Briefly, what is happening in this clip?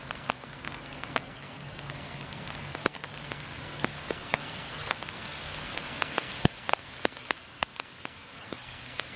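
Steady rain falling, with frequent sharp taps of drops landing close by.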